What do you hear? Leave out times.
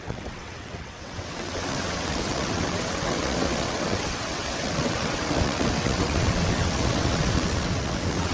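Rushing river rapids.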